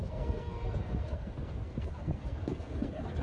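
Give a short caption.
Passenger train running, heard from the coach: a steady rumble of the wheels with frequent knocks and clatter over the rail joints.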